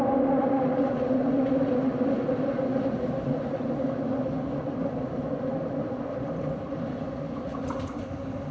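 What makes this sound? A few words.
electric train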